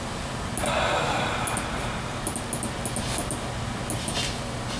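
A scattering of faint, sharp little clicks, some in quick pairs, with a soft breathy noise about a second in.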